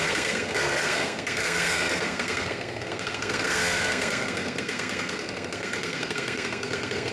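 Small 60 cc petrol engine of a kids' mini pocket bike, revved in four short blips of the throttle over the first half, then running at a fast, steady idle.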